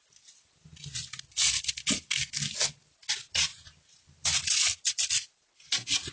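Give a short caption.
A silicone spatula scraping and scooping a dry semolina, sugar and flour mixture and scattering it into a metal baking tray.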